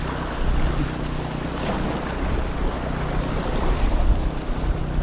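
Small waves washing and splashing against jetty rocks, with wind on the microphone, over a steady low hum.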